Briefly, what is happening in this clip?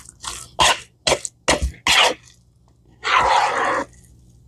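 Chicken salad being stirred in a plastic mixing bowl: irregular wet squishing and crunching strokes as the mayonnaise is worked into the chopped chicken.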